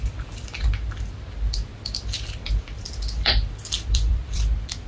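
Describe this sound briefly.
Clear slime being squeezed out of a plastic piping bag onto other slime, making faint scattered squishes and small crackling pops.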